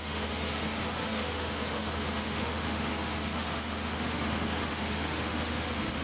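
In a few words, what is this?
machinery engine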